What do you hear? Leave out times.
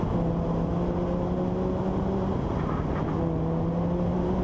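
A car engine pulling up through the revs, its note climbing in long glides and dropping back several times as the driver shifts or lifts off, over a steady rush of wind and tyre hiss on a wet road.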